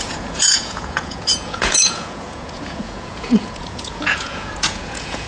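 Dishes and cutlery handled: several separate sharp clinks and knocks, the loudest about a second and one and a half seconds in, over a low room hiss.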